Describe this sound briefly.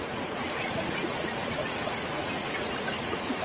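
Waterfall splashing down into a pool: a steady, even rush of falling water.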